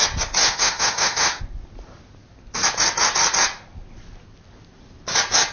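Aerosol dry shampoo spraying onto hair roots: a hiss in three runs, each made of rapid pulses at about six a second, with short pauses between runs.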